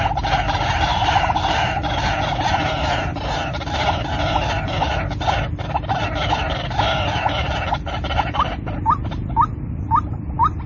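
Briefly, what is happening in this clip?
White-breasted waterhen (ruak-ruak) calling.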